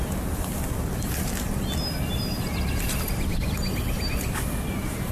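Outdoor ambience: a steady low rumble of wind on the microphone, with small birds chirping and trilling. There is a short bump about three seconds in.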